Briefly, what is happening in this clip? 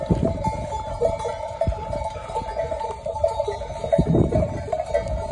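Many bells on a walking flock of sheep jangling continuously and unevenly, with a low rumble underneath.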